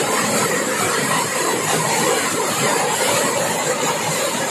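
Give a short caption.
Heavy downpour: rain pouring onto the street and splashing, a steady dense hiss.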